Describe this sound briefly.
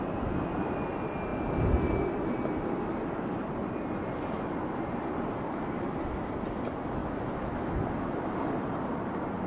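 Jet engines of a Eurowings Airbus A320-family airliner at climb power after takeoff.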